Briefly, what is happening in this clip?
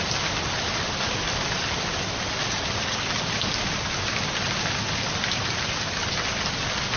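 Steady rain: an even hiss with scattered drop ticks, playing as a subliminal's masking track over layered affirmations.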